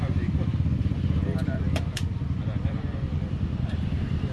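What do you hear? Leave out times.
A steady low rumble under indistinct background voices, with a few sharp clicks of plastic chess pieces being set down and chess-clock buttons being pressed.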